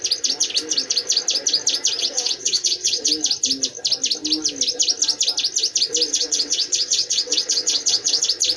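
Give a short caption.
Young prenjak gunung (a prinia) singing in its cage: long bouts of rapid, evenly repeated high ticking notes, with three bouts separated by short pauses.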